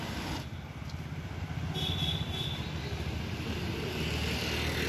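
Street traffic noise: a steady rumble of vehicle engines, with a brief high-pitched tone about two seconds in.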